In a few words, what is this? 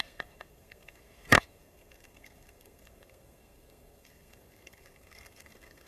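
plastic wrapper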